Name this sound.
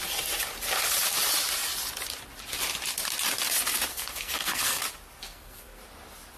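paper bag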